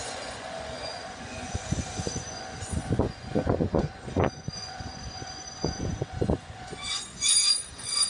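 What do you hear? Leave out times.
Fukui Railway 880-series articulated tram pulling away from a stop.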